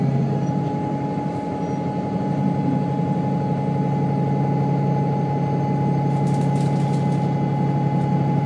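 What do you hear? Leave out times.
Alexander-Dennis Enviro 300 single-deck bus engine idling steadily.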